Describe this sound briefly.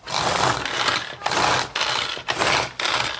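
Manual pull-cord food chopper dicing apples.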